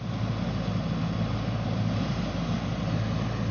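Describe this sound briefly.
Mini combine harvester running steadily in the field while cutting a standing grain crop: an even engine drone under a broad mechanical hiss from the working machinery.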